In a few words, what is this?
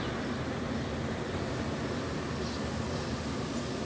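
knife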